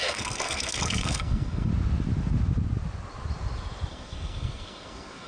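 Thin stream of spring water falling from a metal spout into a stone fountain basin, trickling and splashing. It cuts off abruptly about one and a half seconds in, and a low rumble follows, fading over the next few seconds.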